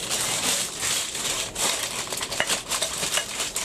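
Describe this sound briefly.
Thin plastic wrapping crinkling and rustling as it is pulled off a planter stand's leg.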